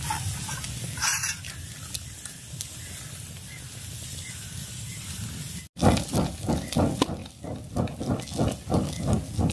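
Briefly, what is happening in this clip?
Wood fire crackling and hissing, with the skewered fish sizzling over the flames.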